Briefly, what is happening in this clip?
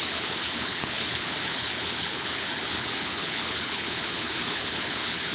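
Steady rushing hiss of an electric shop fan running.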